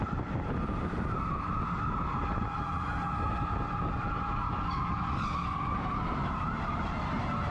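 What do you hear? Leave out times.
Electric go-karts running at speed: a high motor whine that wavers as they speed up and slow down, over a rough low rumble from tyres and chassis.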